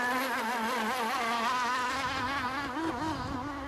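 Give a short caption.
Modified 29.5 cc Zenoah two-stroke petrol engine of an RC racing boat running flat out with a wavering note.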